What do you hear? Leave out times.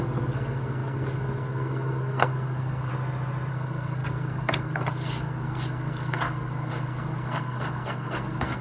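A steady low hum with slowly shifting pitch, with scattered light clicks and taps as a leather pattern template and a piece of elephant leather are handled on a plastic cutting mat.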